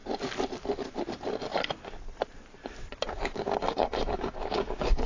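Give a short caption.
Hand-held equine dental rasp filing a donkey's teeth, scraping back and forth in repeated strokes: routine floating of the teeth to smooth their sharp edges.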